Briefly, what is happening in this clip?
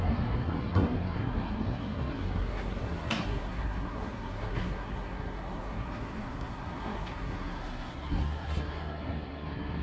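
Street traffic in a town centre.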